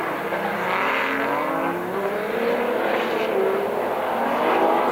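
Several rallycross cars' engines running hard during a race, their notes overlapping and rising and falling as the drivers accelerate and lift.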